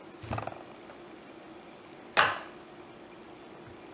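A short scraping rustle as a soap loaf is slid along a wooden soap cutter's bed. Then one sharp clack, the loudest sound, as the wire-bow cutter is brought down through the loaf to cut off a bar.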